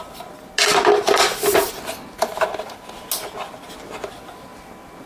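A small honeycomb grid being dropped into a light's end cap and fitted: a sharp click at the start, a quick run of clattering knocks about a second in, then a few single clicks.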